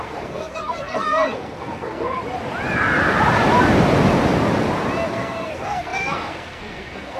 on Burton Bradstock beach - waves, kids, screams
sat on a beach - recorded on Burton Bradstock beach in Dorset. Near to waves crashing onto beach with kids screaming and laughing, and a little tears.
Burton Bradstock, Dorset, UK, 4 August 2011